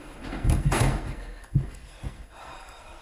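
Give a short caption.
A wooden door banging as someone bursts indoors.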